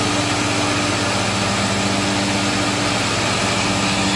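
Riding lawn mower engine running steadily with the cutting blades engaged while the mower backs up. The blades keep spinning in reverse because a safety sensor has been cut out.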